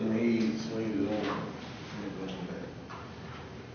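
Soft, indistinct voices talking in a room, fading out after about two seconds, with a few faint knocks or clicks.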